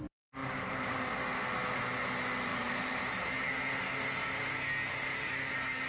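Angle grinder with a cut-off disc cutting through the end of a brace's tubing, running steadily under load with a constant high whine. It starts after a brief break just after the start.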